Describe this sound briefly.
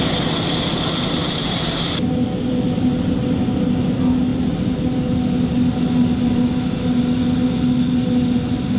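Diesel engines of forage-harvesting machinery, a self-propelled forage harvester and tractors, running steadily during the maize harvest.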